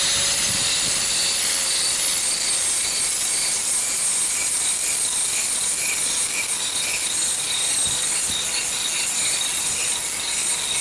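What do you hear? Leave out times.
Handheld angle grinder starting up and grinding the cutting edge of a steel lawnmower blade: a loud, steady whine over a harsh grinding rasp as the abrasive disc bites the metal.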